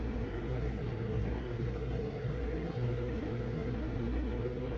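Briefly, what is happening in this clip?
Steady mechanical hum with a constant low drone and an even hiss, like a fan or ventilation unit running.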